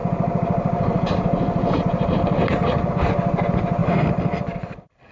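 Small longtail boat engine (ketinting) running with a steady fast pulse, with one sharp knock near the middle. Near the end it is switched off and runs down to a stop within about half a second.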